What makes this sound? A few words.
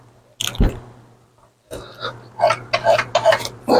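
drive belt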